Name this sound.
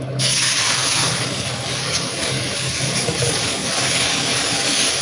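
frying batter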